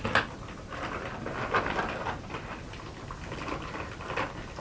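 Paper wrapping rustling and crinkling as a part is unwrapped by hand, with a couple of light knocks just at the start.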